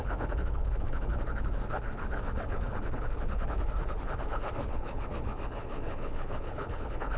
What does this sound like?
Sound effects > Objects / House appliances
OBJWrite-Blue Snowball Microphone Crayon, Writing, Drawing, Scribbling Nicholas Judy TDC
A crayon writing, drawing or scribbling.
Blue-brand, Blue-Snowball, crayon, draw, foley, scribble, write